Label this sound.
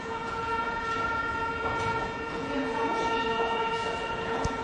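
tone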